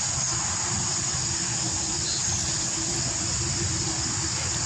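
Steady high-pitched chorus of crickets, with a faint low rumble underneath.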